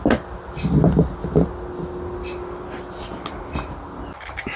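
A Buck 110 folding knife being handled and set down on a wooden tabletop: a few short knocks and clicks in the first couple of seconds, then fainter clicks now and then.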